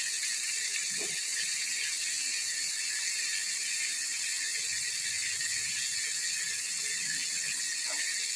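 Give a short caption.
Whole chicken deep-frying in hot oil in a small pot: a steady, loud sizzle with a few faint pops.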